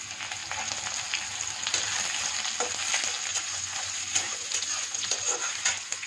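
Chopped onions sizzling in hot oil in a kadhai, being fried toward brown, while a metal spatula stirs them and scrapes and clicks against the pan, with a few sharper scrapes in the second half.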